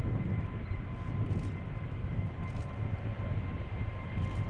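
Airbus A380-841's four Rolls-Royce Trent 970 engines running as the jet rolls along the runway: a deep, steady rumble with a thin, steady whine over it.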